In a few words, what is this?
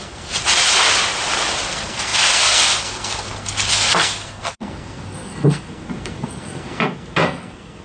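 broom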